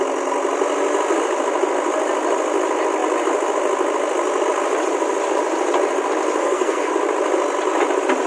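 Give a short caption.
Heavy machine's diesel engine running steadily, with a few sharp knocks over it.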